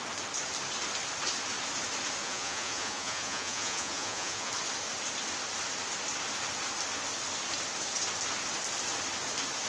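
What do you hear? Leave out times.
Steady rain falling on paved ground, a dense hiss of drops that grows gradually a little louder.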